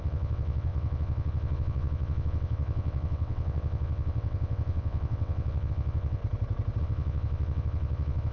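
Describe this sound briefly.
Honda FourTrax Foreman ATV's single-cylinder four-stroke engine idling steadily with an even, low drone while the quad stands still.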